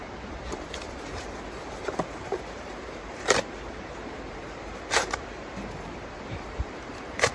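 Kindling handled in the firebox of a small steel wood stove: scattered light clicks and scrapes, with three sharper, louder scrapes just before the middle, a little after it and near the end.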